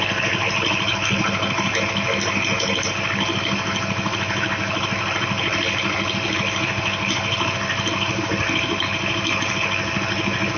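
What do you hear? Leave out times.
Singer 201K electric sewing machine stitching through a piece of leather.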